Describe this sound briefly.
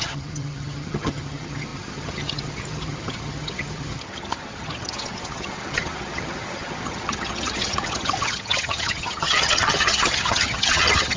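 Water poured from a clay jug splashing and trickling over tomatoes and peppers in a metal basin as they are rinsed by hand.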